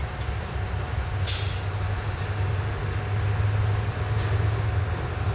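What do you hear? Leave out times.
Diesel locomotive, a GE U23B with a V12 engine, running with a steady low drone as it moves a string of hopper cars.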